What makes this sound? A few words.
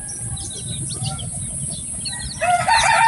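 rooster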